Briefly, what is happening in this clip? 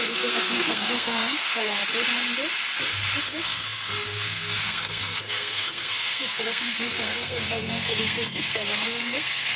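Chopped karemua (water spinach) greens and potato sizzling in hot oil in an iron kadhai while being stirred, with a steady frying hiss and the spatula now and then knocking and scraping against the pan.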